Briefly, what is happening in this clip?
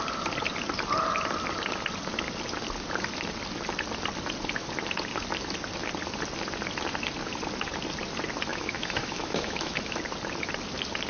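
Wood fire crackling in a small camp stove, with food bubbling in the pot on top.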